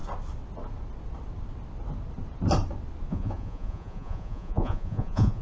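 Shed doors being opened: a few knocks and wooden clatters, the loudest about two and a half seconds in and two more near the end.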